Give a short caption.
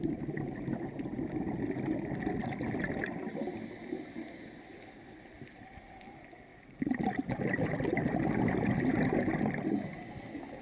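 Scuba diver's regulator exhaling, heard underwater.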